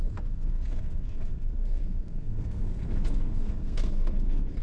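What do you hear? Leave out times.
A Fiat Ducato camper van on the move: a steady engine-and-road drone.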